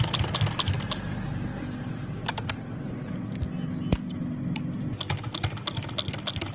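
Sewing machine stitching, a rapid run of needle clicks over a motor hum. The clicking thins out in the middle and picks up again near the end.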